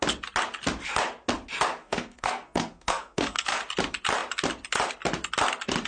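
Fast typing on a laptop keyboard: hard, uneven key clacks, about three or four a second.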